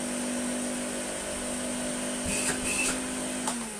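Electrolux Slimline 185 vacuum cleaner running steadily on a test run with its replacement motor fitted, a high whine over the motor hum, with a few clicks about two and a half to three seconds in. Near the end it is switched off and the motor's pitch falls as it spins down.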